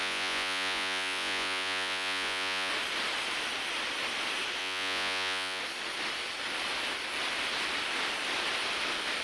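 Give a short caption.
Oxy-acetylene welding torch flame, fed with acetylene from a carbide generator, hissing steadily while welding aluminium into a motorcycle crankcase's oil drain bolt hole.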